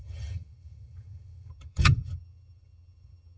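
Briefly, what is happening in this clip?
Handling noise around an open ceiling hatch: a couple of sharp knocks and a stretch of rustling among cables.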